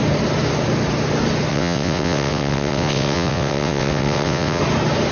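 Steady low machine hum that does not change, with a faint click about two and a half seconds in.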